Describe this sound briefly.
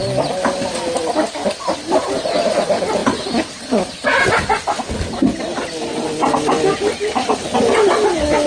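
Chickens clucking and calling.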